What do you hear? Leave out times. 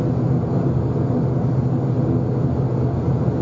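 Turboprop airliner's engines and propellers heard from inside the cabin, a steady drone holding one pitch and level at taxi power.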